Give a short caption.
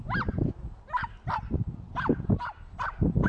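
A dog barking repeatedly, about eight short barks in an uneven run, over wind rumbling on the microphone.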